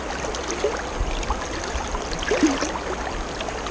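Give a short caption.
Steady rush of a creek's flowing water.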